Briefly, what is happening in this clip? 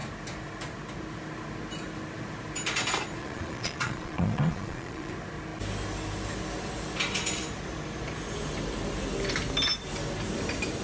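Steel tubes clanking and knocking as they are handled and set into a hydraulic pipe-bending machine, over a steady machine hum.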